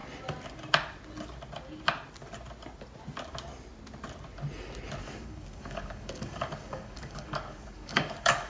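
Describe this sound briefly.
Screw being driven by hand with a crosshead screwdriver into a pine spice rack's front bar: irregular sharp clicks as the screwdriver turns and the screw bites into the wood.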